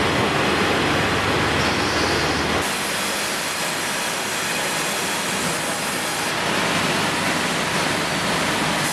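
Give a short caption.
Steady mechanical noise of sawmill log-handling machinery.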